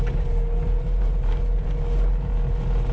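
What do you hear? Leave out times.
Vehicle engine running at a steady speed, with a constant whine over a low rumble, while driving along a gravel driveway.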